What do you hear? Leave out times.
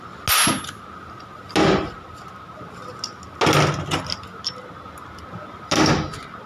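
Hammer blows on the metal parts of a dismantled Tata Ace starter motor.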